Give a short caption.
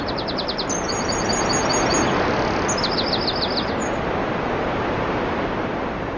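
Outdoor ambience: small birds chirping over a steady rushing noise.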